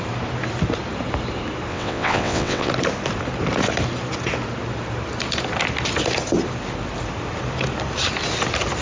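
Sheets of paper rustling and crinkling as they are handled and leafed through, in scattered soft crackles and clicks.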